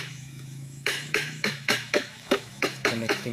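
Sharp knocks of a blade chopping into a length of green bamboo: two strikes, then a quick run of strokes at about four a second from about a second in.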